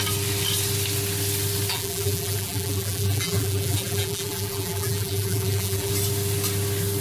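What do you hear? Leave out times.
Chopped garlic, ginger and spring onion sizzling and crackling in hot oil in a stainless steel wok, stirred with a metal spatula that scrapes the pan.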